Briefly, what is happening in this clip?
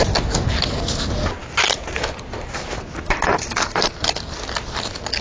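Gloved hands pulling old crack sealant and loose concrete bits out of a concrete floor crack.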